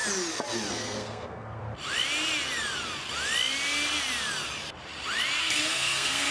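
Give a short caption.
Corded electric drill boring starter holes into a plywood tabletop.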